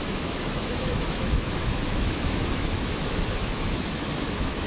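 Steady, loud rush of a fast mountain river's white water.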